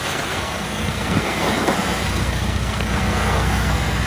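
Long-tail boat's engine running steadily with a low drone, under wind and water noise; it grows louder about a second in.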